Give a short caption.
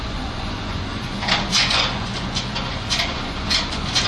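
Irregular clinks, taps and scrapes of hand tools and small metal parts being handled on the valve fittings of an open gas water heater, over a steady low hum.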